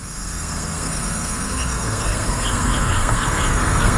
文德路一段, Xinpu Township - birds call and Traffic sound
birds call, Traffic sound, Insects, Cicadas